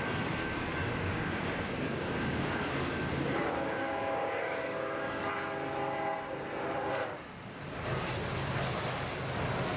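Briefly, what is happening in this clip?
Double-stack intermodal freight cars rolling past close by: steady wheel and rail noise with clickety-clack from the rail joints.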